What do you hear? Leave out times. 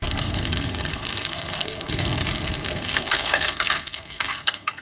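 Fish curry boiling hard in an iron kadai over a wood fire: a steady crackle of bubbles popping.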